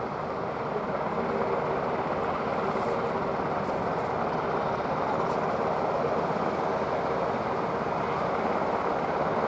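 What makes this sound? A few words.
engine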